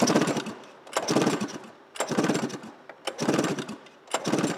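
Arctic Cat 700 EFI laydown power-valve two-stroke twin being cranked over for a compression test on the clutch-side cylinder, in five short bursts about a second apart. The gauge reads 127, even with the mag side.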